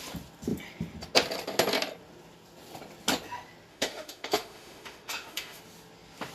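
Steel hand tools clinking and clattering as they are picked up and handled: a socket and a long bar being readied to tighten the axle nut. The sharp metal clinks come irregularly, about ten in all, each ringing briefly.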